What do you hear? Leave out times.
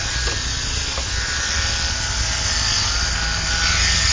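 Electric fish scaler running steadily, its small motor buzzing as the spinning head scrapes the scales off a fish.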